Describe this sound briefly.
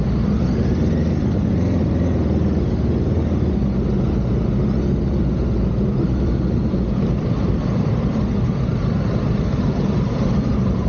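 Honda Africa Twin CRF1100's 1084 cc parallel-twin engine running steadily as the motorcycle is ridden.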